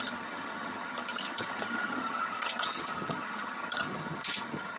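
Metal spoon clinking and scraping against a steel plate as rice is served onto it, in several short clusters of taps.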